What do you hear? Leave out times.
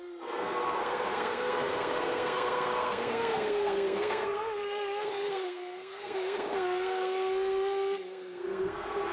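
Suzuki GSX-R 1000 inline-four motorcycle engine in a small Zastava 750 race car, revving high and hard, its pitch climbing through the gears and dipping and wobbling as it lifts and shifts down for corners.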